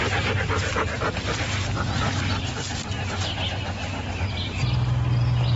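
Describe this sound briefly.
A dog panting quickly and evenly, hot after chasing a ball.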